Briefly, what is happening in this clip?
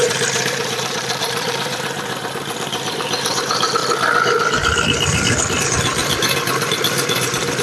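Evolution 260 model-aircraft radial engine running steadily on a test stand, its wooden propeller spinning, after an easy restart.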